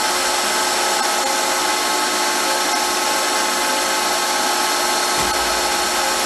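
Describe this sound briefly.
Metal lathe running steadily at a slow spindle speed while a single-point boring-bar tool cuts internal threads in a steel end cap; an even mechanical sound with several steady tones.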